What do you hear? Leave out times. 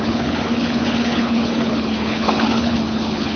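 Hyundai 170W wheeled excavator's diesel engine and hydraulics running steadily under load while its bucket digs into broken quarry stone, with scattered knocks of rock.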